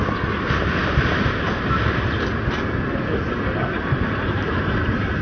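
Footsteps on a paved street, about two steps a second, over a steady low rumble of outdoor city noise.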